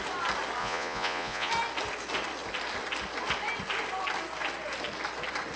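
Congregation clapping hands, scattered and uneven claps, with faint voices underneath.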